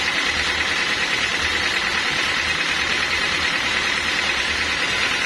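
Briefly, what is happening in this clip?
A band sawmill running steadily, its blade cutting lengthwise through a teak log.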